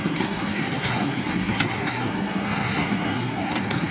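Hydraulic rail machine working on a rail joint, throwing sparks, with steady loud machine noise. A few sharp crackles come near the end.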